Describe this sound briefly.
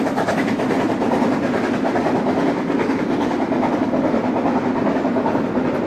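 Passenger coaches of a Harz narrow-gauge steam train rolling past, their wheels clattering steadily over the rails, with the steam locomotive's rapid exhaust beats working uphill ahead of them.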